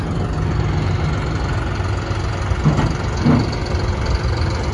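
Large diesel engine idling steadily, with two brief short sounds about three seconds in.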